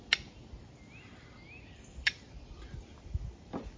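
Steel striker struck against a flint to throw sparks onto char cloth: three sharp strikes about two seconds apart, the last the loudest. A faint bird chirp comes between them.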